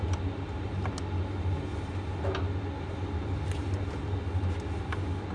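Spanner working loose a battery terminal bolt: scattered light metallic clicks and taps at irregular intervals, over a steady low hum.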